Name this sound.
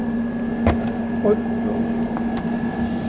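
machine hum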